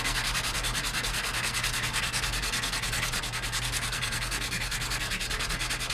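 Hand sanding with a sandpaper disc: quick, even back-and-forth strokes rasping over a small metal hydraulic cylinder part to smooth its rough edges.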